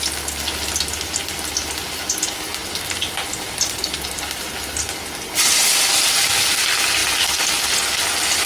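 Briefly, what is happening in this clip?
Banana-flower and chana dal vada deep-frying in hot oil in an aluminium kadai: steady sizzling with scattered crackling pops.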